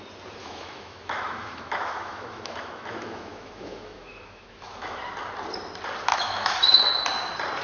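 Table tennis ball clicking off the rackets and the table, each hit echoing in the hall. A couple of hits come about a second in, then a rally starts about four and a half seconds in with hits roughly every half second.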